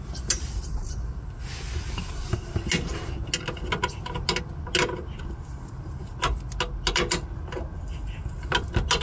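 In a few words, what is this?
spanner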